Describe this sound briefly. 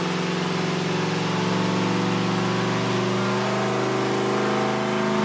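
Chevrolet Silverado's ProCharger-supercharged 5.3 L V8 running on a chassis dyno at a steady pace.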